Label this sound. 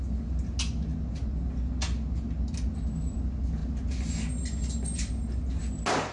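pistol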